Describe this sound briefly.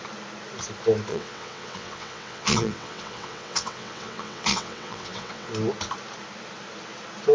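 Computer keyboard typing.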